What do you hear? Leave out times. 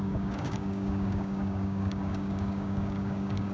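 Mercury 20 hp four-stroke outboard running at a steady speed, driving a 13-foot 1969 Boston Whaler over the chop, with occasional short knocks over the engine.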